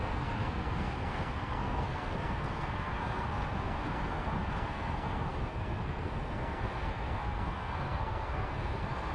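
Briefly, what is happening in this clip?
Steady wind rush and road noise from riding a Fly RZ electric motorcycle at speed, heaviest in a low rumble, with no engine sound behind it.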